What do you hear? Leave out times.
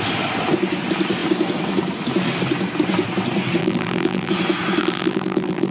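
The Mirage volcano erupting.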